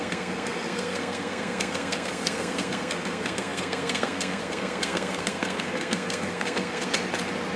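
Small hand screwdriver driving a 3/8-inch screw into a pilot hole in wood: a run of light, irregular ticks and clicks, more of them from about two seconds in, over a steady low background hum.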